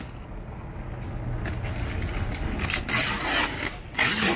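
Scraping and rubbing in several short bursts as a refrigerator padded with cardboard is shifted into place, over a low steady rumble.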